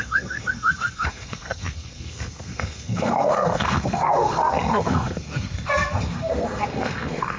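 American Bully puppies growling as they play-fight, loudest from about three to five seconds in. Near the start there is a quick run of short, high, rising chirps.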